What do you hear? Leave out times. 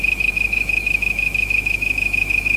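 Cricket chirping.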